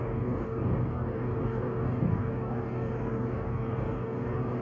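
Diesel train engine idling with a steady drone, and a single brief knock about two seconds in.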